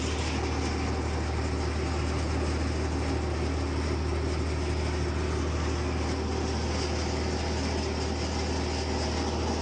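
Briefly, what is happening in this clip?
Heavy engine of groundnut harvesting machinery running steadily at a constant speed, with a strong deep hum.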